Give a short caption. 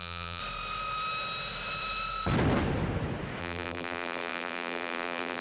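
A launched water-borne device whines steadily and slowly rises in pitch.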